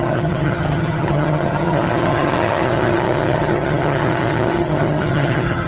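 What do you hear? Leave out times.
Nissan GT-R GT1 race car's engine heard from inside the cockpit at racing speed, its note climbing and dropping several times as it accelerates through the gears and lifts, over a steady rush of wind and road noise.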